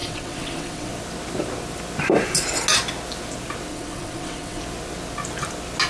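Tableware and cutlery at a meal table: a sharp knock with a short ring about two seconds in, a few metal clinks right after, and a single clink of a fork on a dish near the end.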